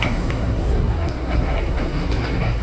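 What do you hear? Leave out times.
A few light taps and clicks from handling a small plastic sauce cup and takeout containers during eating, over a steady low hum.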